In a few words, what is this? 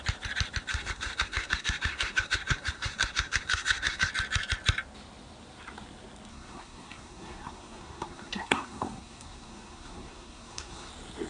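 sieve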